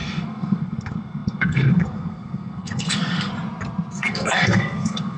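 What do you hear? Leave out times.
A few sharp metal clinks as a stainless steel kettle and its lid are handled over a sink.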